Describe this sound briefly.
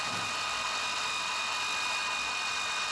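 CNC wood lathe turning a wooden blank into a gourd shape: a steady high motor whine over the hiss of the cutter shaving the spinning wood.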